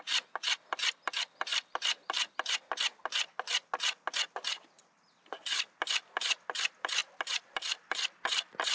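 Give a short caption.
Block plane taking quick, short strokes across the edge of a red cedar board to chamfer it.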